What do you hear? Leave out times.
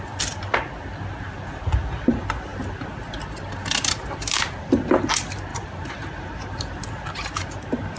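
Hand-peeling vegetables with a small knife over a plastic colander.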